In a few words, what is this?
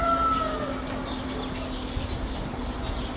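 bird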